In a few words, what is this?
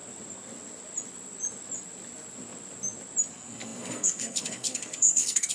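hummingbird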